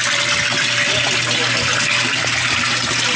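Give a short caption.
Water pouring steadily from a koi pond filter's outlet and splashing into the pond, a continuous gush.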